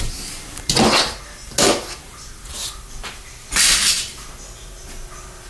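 Handling noises from picking up and setting down die-cast toy cars: five short knocks and rattles, the loudest about three and a half seconds in.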